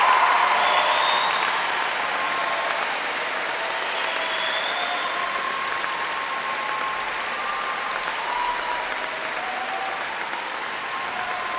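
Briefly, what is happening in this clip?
Audience applause in a concert hall with scattered cheering.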